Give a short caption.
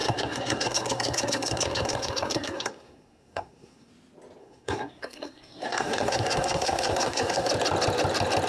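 Domestic sewing machine stitching fast and evenly in free-motion quilting, its needle and hopping foot going through the quilt layers.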